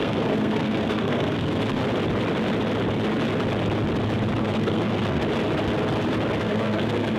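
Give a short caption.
Cessna 208B Caravan's turboprop engine and propeller running loud and steady, a constant drone with a low hum and a rush of wind noise.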